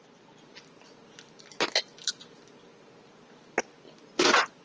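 Eating seafood with the hands and mouth: three quick sharp clicks about two seconds in, another near four seconds, then a short crackly crunch of shell being bitten or pulled apart.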